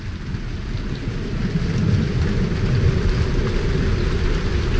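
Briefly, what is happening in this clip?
Rain with a low rumble of thunder, growing gradually louder.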